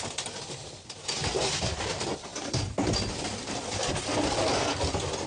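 Rustling, scraping and knocking as goose layout blinds with metal pole frames are handled and lifted out, with one sharper knock about three seconds in.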